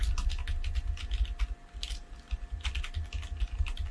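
Typing on a computer keyboard: a fast, irregular run of keystrokes.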